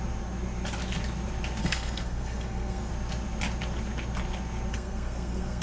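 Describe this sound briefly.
Plastic bag crinkling and rustling in short, irregular clicks as seasoned potato wedges are pulled out of it and set down on aluminium foil. Under it runs a steady low hum.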